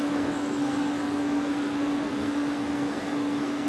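Railway locomotive running steadily: a constant low hum on one unchanging tone over a steady mechanical rush.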